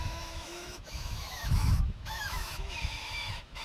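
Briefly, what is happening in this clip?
Small electric gear motors of a 1/14 RC excavator whining in short stop-start bursts as the boom, arm, bucket and swing are worked, the pitch jumping from one motor to another.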